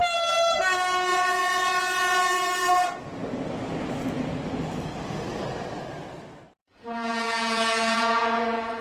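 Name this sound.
train horn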